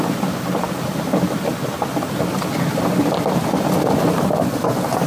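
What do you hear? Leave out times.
A small vehicle rolling slowly over bumpy ground, a low steady rumble with irregular rattles and knocks.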